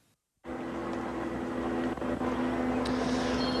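A brief gap of silence, then a steady vehicle engine drone with a low, even hum. A man's voice starts over it near the end.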